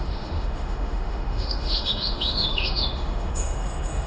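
Birds chirping in a run of short rising and falling notes through the middle, over a steady low rumble of outdoor ambience, with thin high whistled notes at the start and near the end.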